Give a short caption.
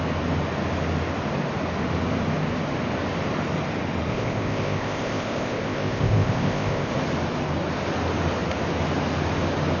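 Breaking ocean surf and churning white water: a steady, even rushing noise that goes on without a break.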